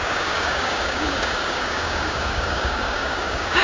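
River water rushing over a rocky, stony bed: a steady, even noise.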